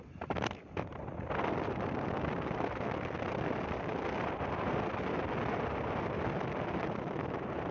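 Wind rushing over a phone microphone carried on a moving vehicle, steady throughout except for a few sharp knocks about half a second in.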